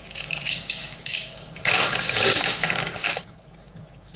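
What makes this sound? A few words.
wrapper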